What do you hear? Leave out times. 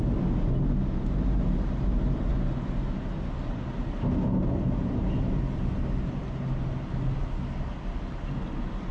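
Rolling thunder.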